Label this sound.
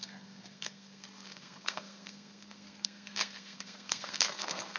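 binder pages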